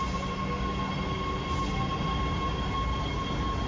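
Los Angeles Metro Breda A650 subway train pulling into an underground station platform: a steady low rumble of the cars rolling past with a steady high whine over it, which fades out near the end.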